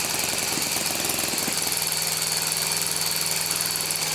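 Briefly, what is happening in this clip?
Hand-held electric starter motor whining steadily as it spins a small model four-stroke glow engine over with a rapid chuffing, the engine turning on the starter without catching.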